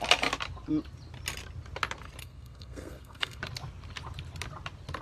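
Scattered light clicks and clinks of cooked sikad-sikad sea snail shells being handled and picked at while eating, in short clusters about a second apart.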